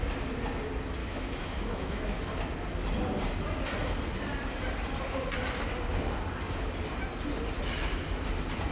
Sanmin, Kaohsiung - The entrance to the underground passage